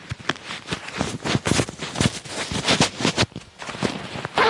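Clothing handled: shirt fabric rustling and small irregular clicks from a leather belt and its buckle as the shirt is tucked in and the belt done up. Near the end a short louder rasp as the trouser fly is zipped.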